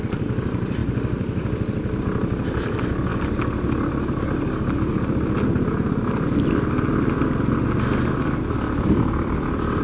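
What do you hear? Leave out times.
Motorcycle engine running under way with steady road and wind rumble, heard from the rider's own bike.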